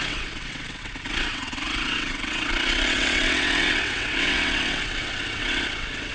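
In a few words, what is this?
dirt bike engine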